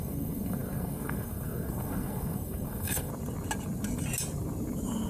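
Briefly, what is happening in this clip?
A metal canteen cup clinking a few times as it is handled on a small gas stove.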